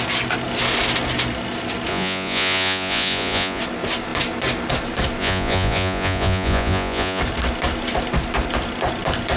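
Sponge pouncer dabbing paint onto a paper journal page: soft rubbing at first, then a run of quick taps, about three a second, through the second half.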